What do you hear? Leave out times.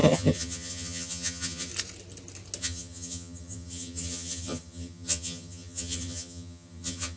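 Lock-pick rake scrubbing across the pin tumblers of a small padlock held under a tension wrench: faint, quick, irregular metallic clicking and scratching that comes in runs.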